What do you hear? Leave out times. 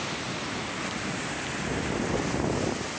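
Ocean surf breaking on a sandy beach: a steady wash of waves that swells and eases, with wind buffeting the phone's microphone in a few short thumps.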